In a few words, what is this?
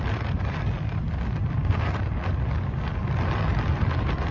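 wind noise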